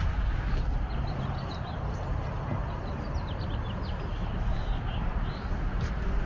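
Outdoor ambience: a steady low rumble with several quick, high bird chirps in the middle.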